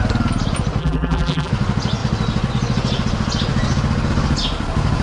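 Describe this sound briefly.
Small vehicle engine running steadily with a fast, even firing pulse.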